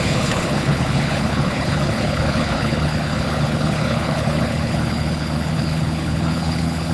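Steady hum of a drone's propellers hovering, several pitches held constant.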